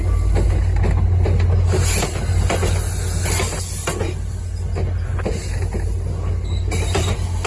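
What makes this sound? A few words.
train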